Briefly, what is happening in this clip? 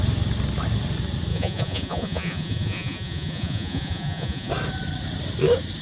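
A steady high insect drone with scattered light clicks.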